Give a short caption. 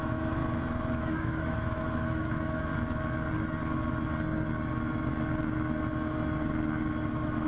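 Kawasaki Ninja 636's inline-four engine running at a steady pitch.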